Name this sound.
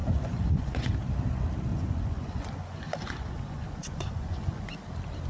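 catcher's mitt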